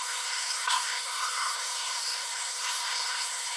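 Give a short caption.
Aviary birds calling.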